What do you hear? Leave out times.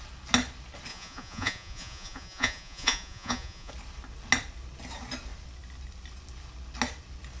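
Metal spatula stirring a thick masala of boondi and paneer in a coated pot: soft scraping with about a dozen sharp, irregular clinks of the spatula against the pot.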